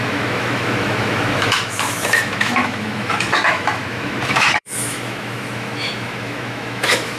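Hard plastic vacuum parts and packaging being handled: a scatter of short clicks and knocks over a steady room hum, with a sudden brief dropout about four and a half seconds in.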